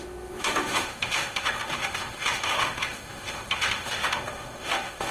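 Irregular light clicks and clatters of metal parts being handled and fitted by hand. A steady hum is there at first and stops about a second in.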